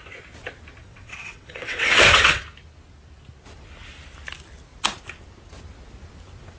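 Battery-powered toy dinosaur on a wooden floor: small clicks and light clatter, with one louder, noisy clatter about two seconds in as it topples over, and a single sharp click a little later.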